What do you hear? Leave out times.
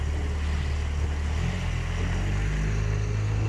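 Outboard motor of a small inflatable boat running under way, with water rushing and splashing along the hull and wind on the microphone.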